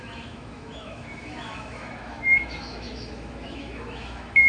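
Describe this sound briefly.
Played-back recording of a hermit thrush singing.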